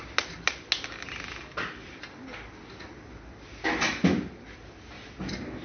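Sharp metallic clicks and taps from an air impact wrench's socket on a car wheel's lug nuts, four of them in the first second. A short, louder noisy burst follows about four seconds in.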